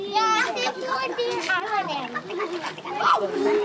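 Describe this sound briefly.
A group of young children's voices chattering and calling out over one another.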